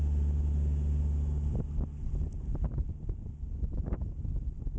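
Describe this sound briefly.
A sailboat's engine running with a steady low drone while under way.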